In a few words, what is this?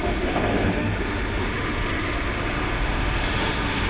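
hum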